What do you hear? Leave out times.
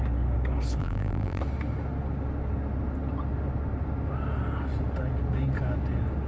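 Car engine running at low speed, heard from inside the cabin as a steady low hum.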